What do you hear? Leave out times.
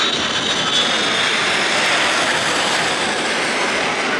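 Boeing 787-8 jet airliner on final approach.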